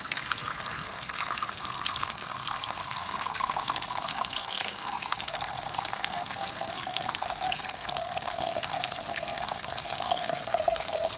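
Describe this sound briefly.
Water running through a stoneware-jar fountain, trickling and splashing steadily into a small pond with many small droplet splashes.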